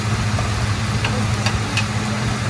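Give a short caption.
Seafood green-onion pancake sizzling as it fries on a hot griddle.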